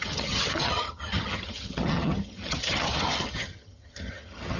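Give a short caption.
Irregular scuffing and rustling of someone climbing through a narrow rock crevice: feet on grit and rock, clothing and a backpack brushing the rock walls, in uneven bursts with short pauses.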